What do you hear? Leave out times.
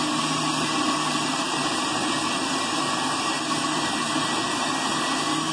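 A steady machine hum from an electric motor running.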